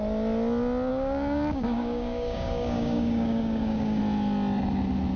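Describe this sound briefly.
Honda CB650R's inline-four engine under way.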